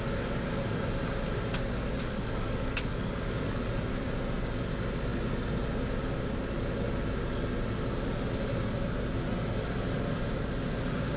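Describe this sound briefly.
Fendt 412 Vario tractor's diesel engine running steadily under load, heard from inside the cab, as the tractor pushes and spreads grass silage on the bunker with a front silage distributor.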